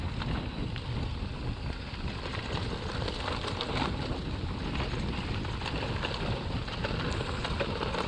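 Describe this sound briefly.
Canyon Neuron full-suspension mountain bike being ridden fast downhill: a steady rush of wind buffeting the microphone over tyre roar, with frequent small rattles and knocks as the bike runs over rough trail.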